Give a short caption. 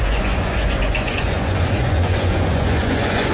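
A heavy vehicle passing on a city street.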